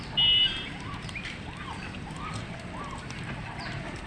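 Domestic geese feeding on grass, giving many short, soft repeated calls. Near the start a sharper call is followed by a brief high, steady whistle-like tone.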